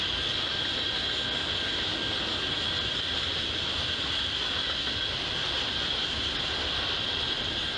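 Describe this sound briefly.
A long freight train's cars rolling past steadily, wheels running on the rails, with an even high-pitched hiss over a low rumble.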